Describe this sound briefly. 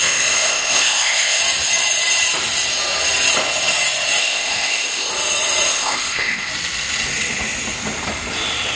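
Handheld angle grinder cutting through red tiles, a dense high-pitched grinding whine.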